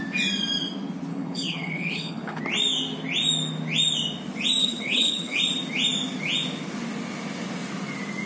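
A bird calling: a quick run of about seven short, high, repeated calls, each dropping in pitch, with a few scattered calls before it and one near the end.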